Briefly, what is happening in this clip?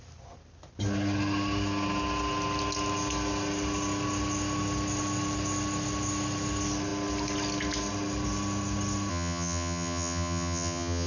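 Irregular knocks and thunks with scraping between them, as hands and clay work on a potter's wheel batt.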